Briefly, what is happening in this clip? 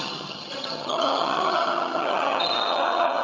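Basketball game sound in an indoor arena: a ball bouncing on the hardwood court amid crowd voices.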